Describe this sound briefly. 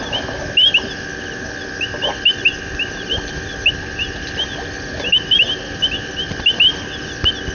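Night ambience at a bush waterhole.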